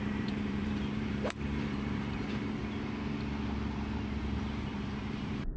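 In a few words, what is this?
golf club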